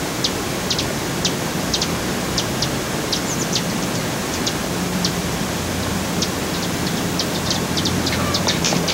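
Hummingbirds giving short, high chip notes, scattered irregularly, then coming in a quick flurry near the end.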